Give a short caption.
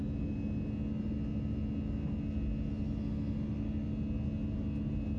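Cabin noise of an Airbus A320-family jet's engines at takeoff power through lift-off and the first climb, heard inside the cabin over the wing: a loud, steady drone with a thin high whine.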